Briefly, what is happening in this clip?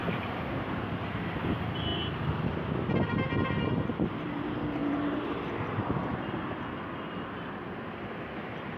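Busy road traffic: a steady rumble of bus and motorbike engines, with vehicle horns honking a few times.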